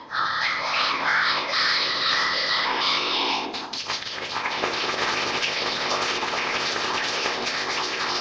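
A group of schoolchildren shout out together for about three seconds, then loud applause and cheering from the children fills the hall.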